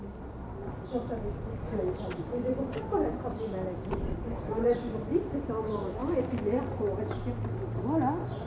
Nant, France - Nant bells
The Nant bells at 12. It's a beautiful medieval village.
1 May